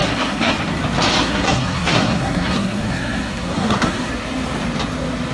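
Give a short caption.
Two Sumitomo SH210 hydraulic excavators running steadily, with repeated irregular clanks and scrapes from their steel buckets digging laterite gravel and loading a dump truck.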